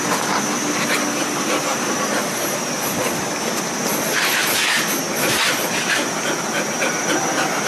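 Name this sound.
dog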